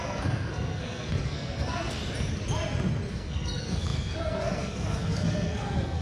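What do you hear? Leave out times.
Indoor basketball game sounds in a large echoing gym: a basketball bouncing on the hardwood court and players' feet on the floor, under scattered shouts and voices from players and spectators.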